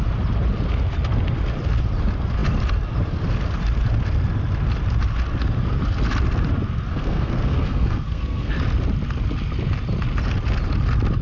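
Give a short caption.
Wind buffeting the microphone while riding an e-mountain bike: a loud, steady low rumble with scattered clicks and knocks.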